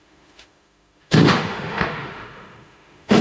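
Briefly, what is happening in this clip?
A consumer reloadable artillery shell firework: a sharp thump as the shell is launched from its mortar tube.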